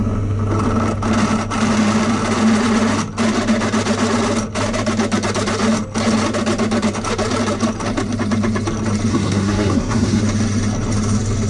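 Benchtop drill press running, its twist bit cutting through a steel M12 nut held in a drill-press vise to enlarge the hole into a clearance hole. A steady motor hum, with scraping cutting noise from about half a second in that breaks off briefly a few times. The motor stops near the end.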